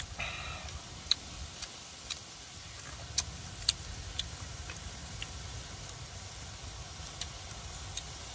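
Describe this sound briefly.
A wok of chili soup simmering.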